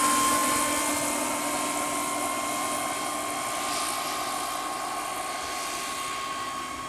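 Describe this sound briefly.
Turbine-powered scale model Sikorsky S-64F Skycrane helicopter in flight: a steady high turbine whine over rotor noise.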